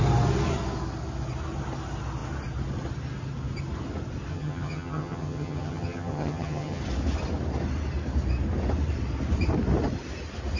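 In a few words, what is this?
freight train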